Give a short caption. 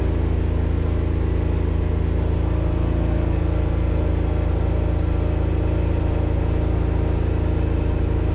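Engine of a Kubota RTV utility vehicle on tracks, running at a steady pitch under load as it drives through deep snow. Heard from inside the vehicle's closed cab.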